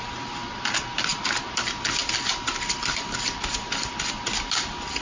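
A deck of tarot cards being shuffled by hand to draw a card: a run of quick, uneven card clicks, with one sharper snap near the end.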